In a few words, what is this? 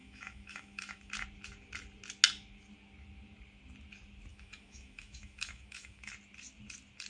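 screwdriver scraping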